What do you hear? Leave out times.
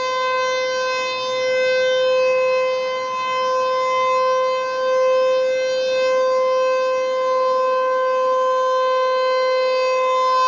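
American Signal T-128 rotating electromechanical siren sounding a steady, unwavering tone during a scheduled warning-system test.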